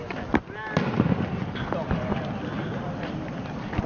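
Two sharp firework bangs, a little under half a second apart, over the chatter of a crowd.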